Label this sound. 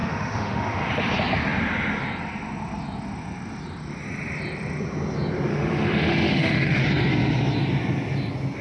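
engine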